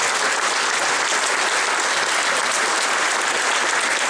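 Audience applauding, a steady, unbroken round of hand clapping.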